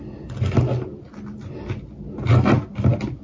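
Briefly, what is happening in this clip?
White plastic spoon stirring and scraping inside a plastic cup of vanilla pudding and cookie crumbles: scattered clicks and short scrapes, a few of them louder.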